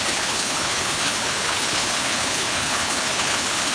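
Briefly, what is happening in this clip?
Water from a man-made rock waterfall pouring down in a steady rush of white water.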